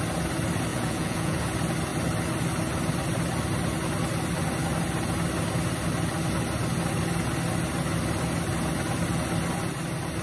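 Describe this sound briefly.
John Deere tractor engine idling steadily, an even hum with no change in pitch.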